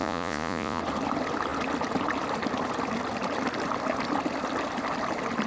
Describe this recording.
In the farmland, Sound water, Very hot weather, Zoom H2n MS+XY